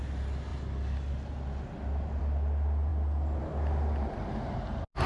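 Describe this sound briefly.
Road traffic along a wide city street: a steady low rumble.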